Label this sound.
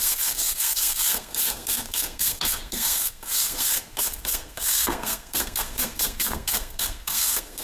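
scrubbing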